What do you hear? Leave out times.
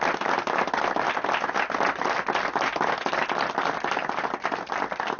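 Audience applauding, many hands clapping at once.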